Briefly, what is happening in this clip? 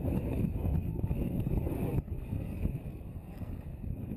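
Wind buffeting the microphone of a camera riding along on a moving bicycle: a loud, steady low rumble.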